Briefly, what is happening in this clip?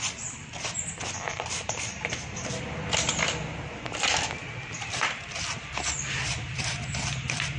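A stiff plastic-bristled brush scrubbing the steel laminations and frame of a dismantled transformer in quick, irregular strokes.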